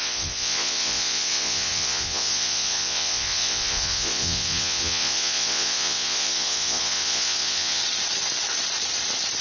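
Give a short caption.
A turbot fillet frying skin side down in olive oil in a frying pan, a steady sizzle.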